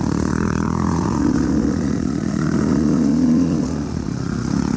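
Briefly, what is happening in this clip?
KTM dirt bike engine running under way on a rough trail, its pitch rising and falling as the throttle is worked.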